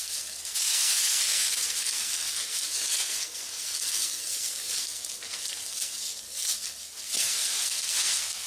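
Dry leaves rustling and crackling as they are raked into a black plastic lawn bag. A loud rustling sweep about half a second in, then a run of sharp crackles and snaps as leaves and the bag are handled.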